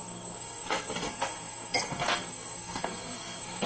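Several light clicks and knocks, spread over a few seconds, over a steady background hum, as a battery charger is switched on to power an electrolysis cell.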